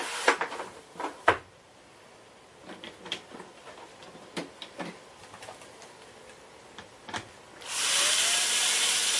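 A few clicks and knocks of handled plastic and tools, then about eight seconds in a cordless electric screwdriver starts and runs steadily, driving a screw into the vacuum cleaner's plastic casing.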